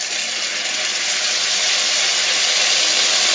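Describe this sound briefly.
Washed rice poured into hot refined oil in a steel kadhai, sizzling loudly.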